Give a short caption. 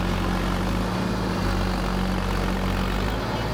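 Heavy vehicle diesel engines running steadily, from the tractors and tipper truck of a river-bed recovery.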